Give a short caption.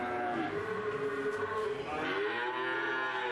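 Several calves bawling at once: long, overlapping moos that rise and fall in pitch.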